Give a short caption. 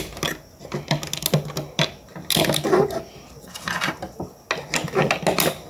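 Plastic Lego bricks clicking and clattering as they are handled and pressed together on a wooden tabletop: a dozen or so irregular sharp clicks.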